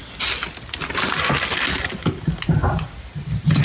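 Rustling handling noise with a few sharp clicks as a plug is fumbled into a wall outlet.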